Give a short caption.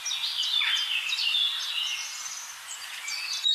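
Songbirds singing.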